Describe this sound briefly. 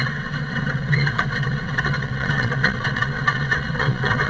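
Zetor tractor's diesel engine running under load while pulling a field cultivator through soil.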